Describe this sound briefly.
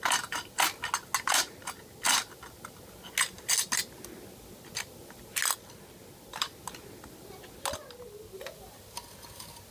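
Irregular clicks and clacks of a die-cast toy front-loader garbage truck being worked by hand, its front lift arms and plastic dumpster knocking.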